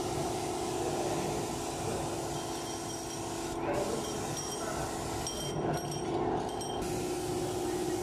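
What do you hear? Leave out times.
Air-fed gravity-feed spray gun hissing steadily as it sprays enamel paint onto an iron window grille. The hiss stops briefly several times as the trigger is let off, over a steady hum.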